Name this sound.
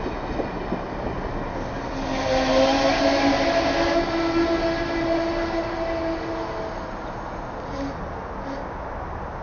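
train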